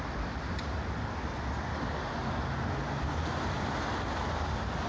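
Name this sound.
road traffic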